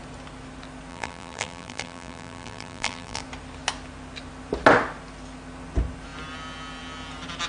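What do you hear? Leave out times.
Small screw being driven into the base of a Lansung SN901 sonic toothbrush with a thin screwdriver, giving light scattered clicks and one sharper click.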